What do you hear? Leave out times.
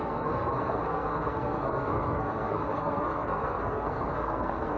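Steady rushing noise of a bicycle ride on a paved path.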